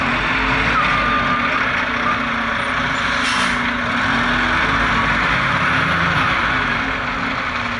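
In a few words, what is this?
garbage truck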